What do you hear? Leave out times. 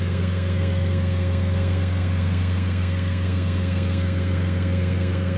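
Rayco RG50 stump grinder's engine running steadily with a deep, even drone.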